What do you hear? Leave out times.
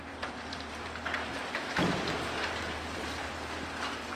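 Building demolition: concrete and debris cracking, breaking and crashing down in a continuous rattle. Sharp impacts come at irregular intervals over a steady low engine drone from the demolition machinery.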